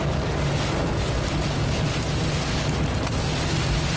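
Pea-size hail and heavy rain drumming on a car's roof and windshield, heard from inside the cabin as a dense, steady patter of many small hits. A steady low rumble of the moving car runs underneath.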